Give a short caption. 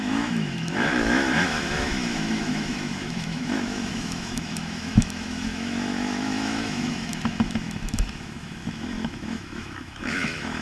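Motocross bike engine ridden hard on a dirt track, revving up and falling back over and over as the rider accelerates and backs off.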